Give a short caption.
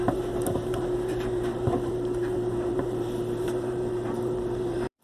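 A steady electrical hum, one mid-pitched tone over a lower drone.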